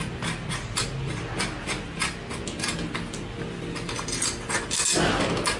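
Irregular light metallic clicks from handling the bicycle's handlebar stem and tools while re-seating the stem joint. About five seconds in comes a louder brief scraping rub, the loudest moment.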